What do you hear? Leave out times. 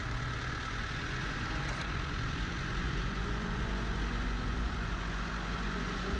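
B95 backhoe loader's diesel engine running under load, its pitch rising and falling several times over a steady low hum as the front loader bucket levels loose dirt.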